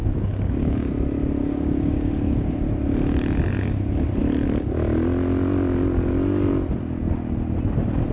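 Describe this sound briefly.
Suzuki DR 400 dual-sport motorcycle's single-cylinder engine running under way, its pitch rising and falling with the throttle, with wind noise over it.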